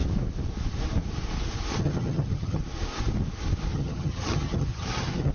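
Lit oxy-fuel cutting torch flame, hissing loudly and steadily.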